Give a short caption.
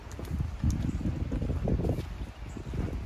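Footsteps on a forest trail, irregular thuds and crunches on dirt and leaves.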